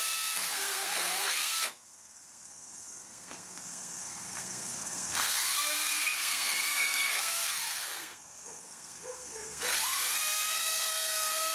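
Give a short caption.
Makita 40V XGT brushless top-handle chainsaw cutting a timber block under heavy load in a stall test. The motor whine sags in pitch as it is forced into the wood, cuts out several times and spins back up.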